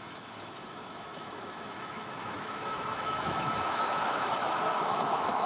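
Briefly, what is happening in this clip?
A Planet-class battery-electric miniature locomotive and its open carriage roll past on the miniature railway track, wheels running on the rails.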